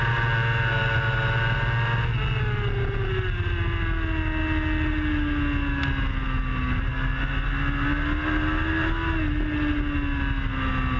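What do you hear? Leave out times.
Superbike engine at racing speed heard through an onboard camera.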